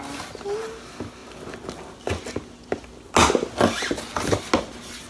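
Cardboard shipping box being opened: rustling and small clicks as the packing tape is cut and the flaps are worked, with one loud sharp rip about three and a half seconds in followed by a few smaller crackles.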